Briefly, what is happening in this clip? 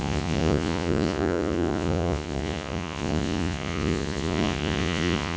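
Enduro dirt bike engines revving up and down repeatedly as riders climb over rocks, mixed with spectators' voices and shouts.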